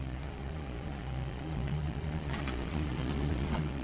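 Kubota skid steer's diesel engine running steadily as its bucket scrapes manure along a barn alley floor, with a few sharp clanks from the bucket and loader.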